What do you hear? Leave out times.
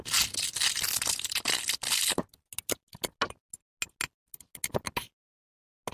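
Clear plastic packaging wrap crinkling and rustling in bursts as metal desk frame pieces are pulled out of it, with scattered light clicks and taps between.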